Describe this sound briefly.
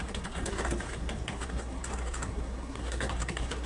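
Typing on a computer keyboard in quick bursts of keystrokes with short pauses between them.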